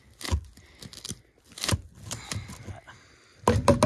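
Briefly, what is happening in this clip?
Knocks and scrapes of a clogged PVC condensate drain line being worked by hand.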